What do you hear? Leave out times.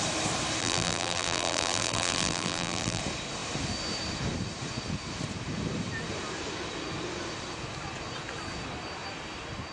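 Jet engines of a Boeing 767 airliner running at taxi power as it rolls past.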